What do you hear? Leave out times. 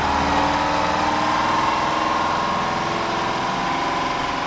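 M1070 8x8 heavy equipment transporter's diesel engine pulling the truck away.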